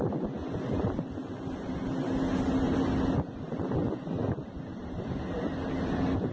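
Gusty storm wind buffeting the microphone in loud, uneven surges. A faint steady hum runs underneath and cuts off sharply about three seconds in.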